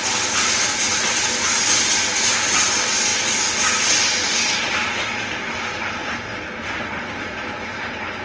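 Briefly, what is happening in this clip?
Large workshop lathe turning a tamarind-wood log, running with a steady mechanical rattle.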